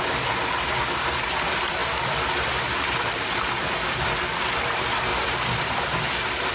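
Water gushing steadily from a spout onto a tiled floor and through a channel of coffee cherries, splashing as the coffee is washed.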